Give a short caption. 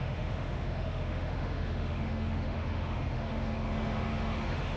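Kubota M7-153 tractor's 6.1-litre four-cylinder diesel engine running steadily at an even pitch.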